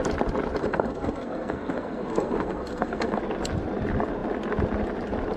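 E-bike rolling along a rough path: a steady rush of tyre and wind noise with many small clicks and rattles.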